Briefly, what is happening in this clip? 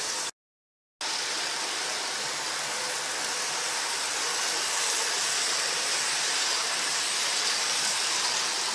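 Electric model trains running round the track: a steady whirring rush from the motors and wheels on the rails.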